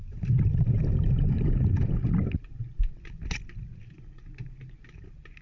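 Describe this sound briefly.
Scuba diver breathing through a regulator underwater.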